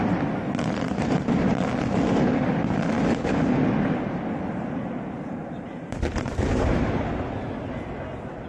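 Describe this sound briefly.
Daytime fireworks display: a dense, continuous barrage of rapid bangs and cracks from shells and firecracker salvos.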